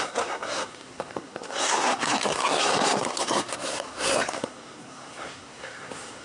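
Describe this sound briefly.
Hands tearing open and rustling a mailed shipping package: irregular bouts of crinkling, tearing and scraping, with quieter pauses between them.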